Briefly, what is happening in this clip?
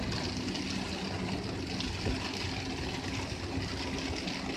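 Car interior while driving in heavy rain: steady engine hum and wet-road tyre noise, with rain spattering on the windshield and roof.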